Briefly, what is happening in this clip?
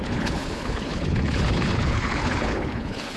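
Wind buffeting the microphone of a bike-mounted action camera during a fast mountain-bike descent, mixed with the tyres rolling over dry leaves and dirt; the noise rises and falls with speed.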